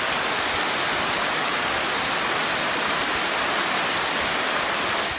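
Steady rushing noise of floodwater flowing past, with no distinct events; it fades out near the end.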